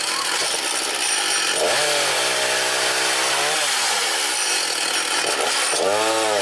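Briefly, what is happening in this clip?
Petrol chainsaw held in a log-cutting stand, cross-cutting logs one after another.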